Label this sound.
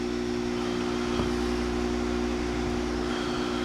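hot air station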